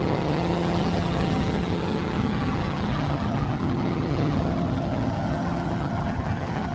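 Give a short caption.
Drift cars sliding with tyre squeal and skidding, their engines revving up and down.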